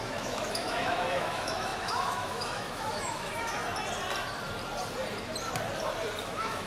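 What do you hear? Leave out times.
Soccer players calling out to each other on an outdoor hard-court pitch, with the thuds of the ball being kicked and bouncing and the players' footsteps.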